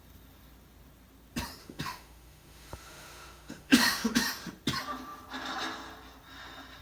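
A person coughing: two short coughs, then a harder run of several coughs about four seconds in, trailing off into a softer one.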